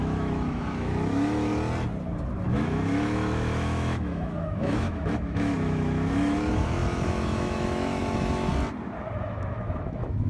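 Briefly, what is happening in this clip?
Drift car engine revving hard during a drift run, its pitch climbing and falling again and again, with several brief sudden cuts in the sound and tyres squealing, heard from inside the cabin.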